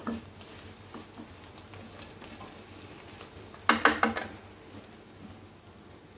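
Spatula stirring and scraping through a thick mixture in a frying pan while flour is browned in it. There is a quick cluster of scrapes and knocks against the pan about four seconds in.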